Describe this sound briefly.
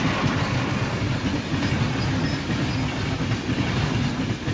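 Passenger train hauled by an electric locomotive passing close by at speed, its wheels clattering over the rail joints as coach after coach goes past.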